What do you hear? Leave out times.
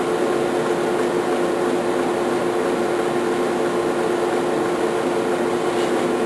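Laser welding workstation running with a steady hum that holds a constant mid-pitched tone, as the XY table traces a circle weld.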